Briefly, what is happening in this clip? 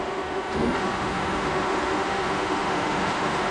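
Oliebollen frying in the hot oil of a deep fryer: a steady sizzle, with a steady hum underneath.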